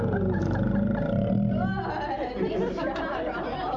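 South American sea lion giving a low, drawn-out growling call during the first second and a half, then people's voices and chatter.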